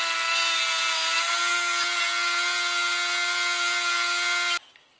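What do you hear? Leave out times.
Flex-shaft rotary carving tool spinning up to a steady high-pitched whine as its bit carves into a cedar figure, with its pitch sagging slightly under load.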